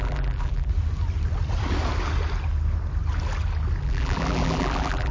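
Small waves of a calm sea lapping over a pebble shore, swelling twice, about one and a half seconds in and again around four and a half seconds in, over a low wind rumble on the microphone.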